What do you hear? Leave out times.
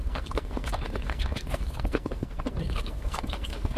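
Crunchy bites and chewing of frozen ice cream bars, dense crackly snaps of a hard coating breaking.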